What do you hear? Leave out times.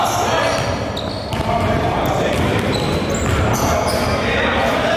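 Basketballs bouncing repeatedly on a hardwood gym floor while players dribble, with players' voices in the background, all carrying the reverberation of a large gym.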